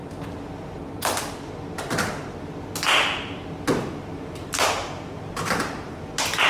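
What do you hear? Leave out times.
Body percussion by a small group.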